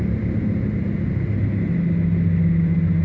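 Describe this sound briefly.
Cabin noise of a Boeing 737 during the landing rollout: loud jet engine roar and rumble from the wheels on the runway.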